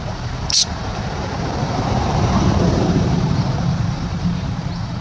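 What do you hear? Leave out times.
A motor vehicle passing.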